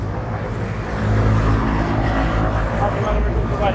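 A motor vehicle's engine running close by, a low steady hum that grows louder about a second in and holds.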